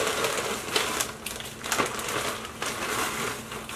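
Hash browns being tipped out of their bag into a bowl of creamy mixture: an irregular rustling crunch with crackly bits, tailing off towards the end.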